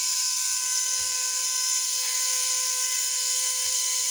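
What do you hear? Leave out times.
Opened-up hair dryer's small motor and fan running steadily with a high whine, blowing cold because the heat switch is off.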